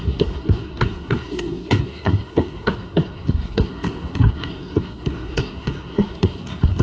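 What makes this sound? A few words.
spoon and bowl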